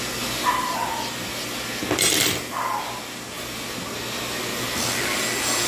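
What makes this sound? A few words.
dog clippers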